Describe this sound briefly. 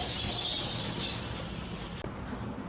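A plastic snack wrapper handled in the hands.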